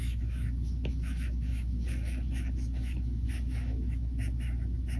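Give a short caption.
Stylus tip scratching and tapping on a tablet's glass screen in short, irregular strokes while handwriting, over a steady low hum.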